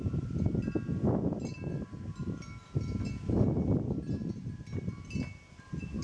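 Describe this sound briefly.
A North American river otter crunching and chewing on a fish, in irregular spells of crackling that pause briefly a couple of times. Over it a scatter of short, clear high ringing notes.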